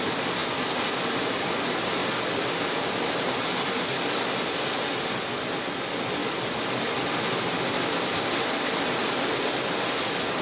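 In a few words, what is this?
wind and water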